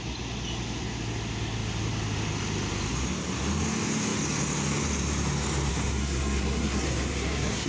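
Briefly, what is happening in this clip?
Road traffic passing close by: heavy container trucks' diesel engines and motorcycles driving past one after another.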